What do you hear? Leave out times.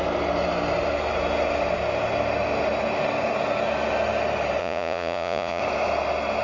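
A radio-controlled airport fire truck's water pump and motors running steadily while its roof monitor sprays a continuous jet of water onto a tree.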